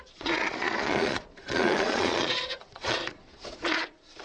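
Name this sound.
saw table bed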